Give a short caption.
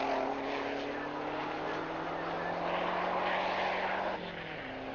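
Race car engine running hard up a hill-climb course, its revs falling and rising through gear changes as it passes.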